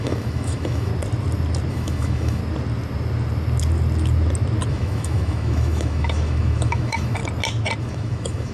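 Close-up chewing of multani mitti (Fuller's earth clay) and slate pencil, over a steady low hum. Fingers knock the ridged glass bowl with a few sharp ringing clinks, two of them close together about three-quarters of the way through.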